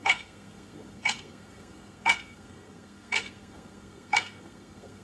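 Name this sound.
ticking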